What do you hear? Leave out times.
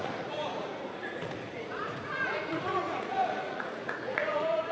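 Basketball gym during a free throw: a basketball bouncing on the hardwood floor, with voices of players and spectators in the hall.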